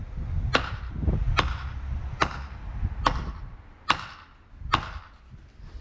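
Hammer striking the top of a square timber post six times, about one blow a second, driving the post into the ground.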